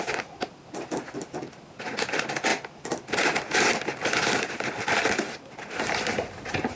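Brown kraft paper bag being handled and unfolded, crinkling and rustling. Sparse crinkles at first, then denser, louder rustling from about two seconds in.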